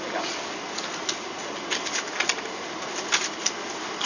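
Steady background noise in a small shop with scattered short clicks and rustles, as of handling things at the counter and shelves.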